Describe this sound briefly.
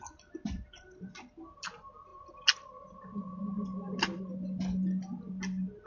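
Close-miked eating: wet chewing with frequent mouth clicks and lip smacks as food is picked up by hand and eaten.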